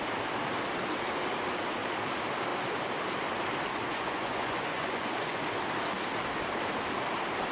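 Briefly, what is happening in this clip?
Snowmelt mountain stream rushing and splashing over rocks in small cascades: a loud, steady rush of water.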